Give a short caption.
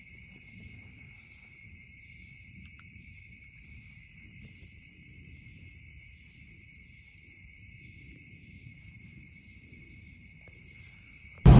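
Night-time chorus of crickets and other insects: steady, unbroken trilling in several pitch bands at once.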